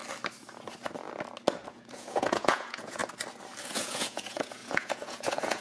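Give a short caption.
Cardboard backing of a toy blister pack being torn open by hand: crinkling, tearing card and plastic with many sharp crackling snaps.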